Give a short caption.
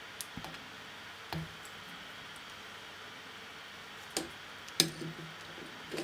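Scattered faint clicks and ticks of fingers and a whip-finish tool working tying thread at a fly-tying vise.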